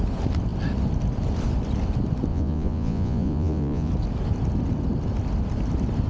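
Steady wind rushing and buffeting over the microphone of a camera carried on a moving tricycle.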